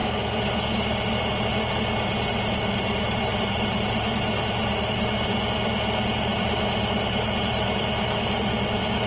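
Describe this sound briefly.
Electric food processor motor running steadily, blending a thick banana bread batter of mashed bananas, melted butter and flour.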